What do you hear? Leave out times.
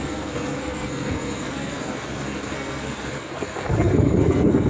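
A steady motor hum.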